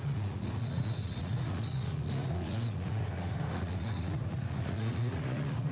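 Several stock car engines running and revving together, their pitches rising and falling over one another.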